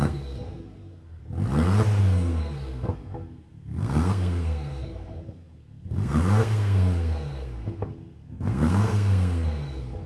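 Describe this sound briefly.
Opel Corsa OPC's 1.6-litre turbocharged four-cylinder, straight-piped with the rear muffler deleted, free-revved while standing still.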